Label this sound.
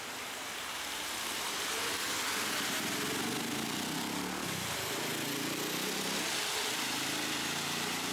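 traffic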